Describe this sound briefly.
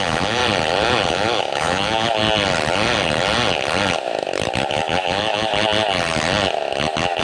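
Two-stroke chainsaw running at high revs as it cuts through a hardwood log, its pitch wavering up and down under the load of the cut.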